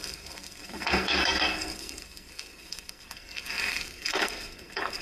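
Wooden spatula scraping and tapping against a nonstick tawa while a crisp masala dosa is folded over on it: a quick run of scrapes about a second in, a shorter one a little before four seconds, and a single tap near the end.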